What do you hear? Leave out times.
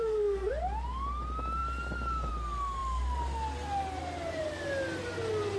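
Fire engine's wail siren heard from inside the cab.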